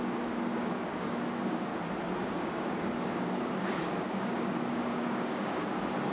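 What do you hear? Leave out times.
Sofia Metro Line 1 train running through a tunnel, heard from inside the carriage: a steady rumble of wheels and running gear that grows slowly louder.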